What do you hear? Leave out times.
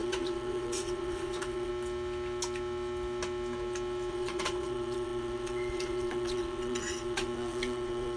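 A steady electrical hum with a clear pitched tone, joined now and then by short clicks of forks against plates and a metal platter.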